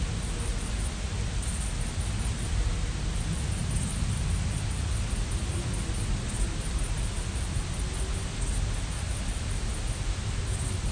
Soundscapes > Nature
20250905 22h28 Gergueil Garden ambience DJI single
Subject : Ambience recording from a garden in Gergueil. Recorded from under a wheel barrow. Date YMD : 2025 September 05 Location : Gergueil 21410 Bourgogne-Franche-Comte Côte-d'Or France Hardware : Dji Mic 3 internal recording. Weather : Processing : Trimmed and normalised in Audacity.